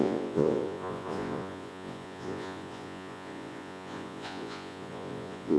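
Air-suspension crimping machine working with an air strut in its die head: heavy knocks in the first second, then a steady hum with a faint held tone, a sharp click about four and a half seconds in, and another loud knock near the end.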